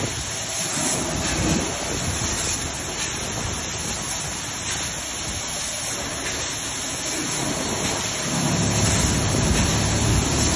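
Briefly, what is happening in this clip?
Loaded belt conveyor running: a steady mechanical rumble and hiss from the belt and rollers carrying beans.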